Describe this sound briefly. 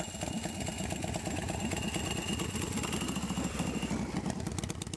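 Custom chopper motorcycle's engine running loudly as it rides past and away.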